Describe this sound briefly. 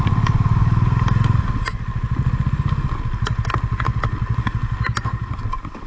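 Motorcycle engine running at low speed with an even low pulse.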